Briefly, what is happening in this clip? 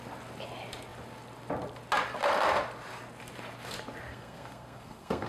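A metal sheet pan holding a ceramic baking dish is handled and slid into and out of an oven: scattered knocks and scrapes of metal on the oven rack and door.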